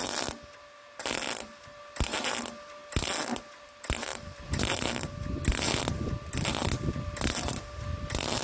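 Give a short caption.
MIG welder stitch-welding thin car body steel.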